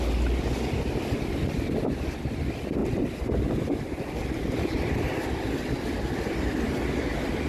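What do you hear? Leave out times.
Street traffic on a city avenue.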